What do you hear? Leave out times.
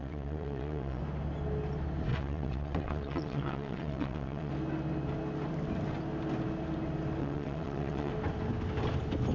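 Diesel engine of a skid steer loader running steadily under load, with a hydraulic whine that comes and goes as the bucket is worked to push logs.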